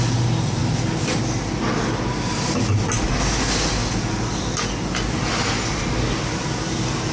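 Metal latch on a homemade plywood incubator door being worked by hand and the door opened: a few sharp clicks and knocks, the loudest cluster about three seconds in, over a steady low hum.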